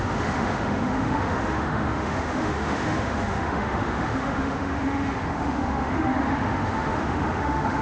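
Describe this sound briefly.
Steady low rumble and hum of motor vehicle traffic.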